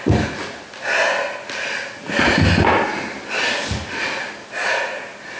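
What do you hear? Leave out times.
A man breathing hard and panting from exertion while doing burpees.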